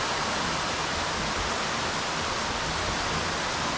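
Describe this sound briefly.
Rain falling steadily on a swimming pool's water surface: a dense, even hiss of drops that holds the same strength throughout.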